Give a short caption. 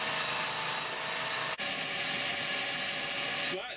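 Clicks and knocks of a copper bar being handled and fitted in a Colchester lathe's chuck.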